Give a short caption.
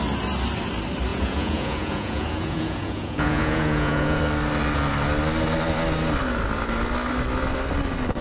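Hero Xtreme 160R motorcycle engines running and revving, their pitch rising and falling, with wind rumbling on a helmet-mounted camera.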